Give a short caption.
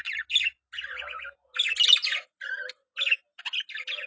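A flock of budgerigars chattering with quick chirps and squawks.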